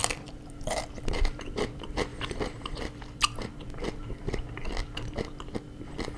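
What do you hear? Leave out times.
Close-miked chewing of crunchy pickled vegetables, with many irregular crisp crunches and wet mouth clicks.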